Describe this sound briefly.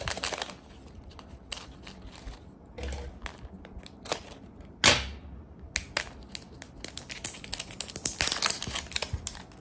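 Hard plastic toy capsule balls handled and twisted open, giving scattered clicks and knocks.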